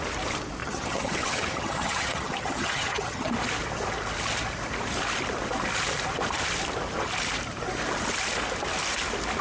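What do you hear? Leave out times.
Footsteps splashing through shallow water.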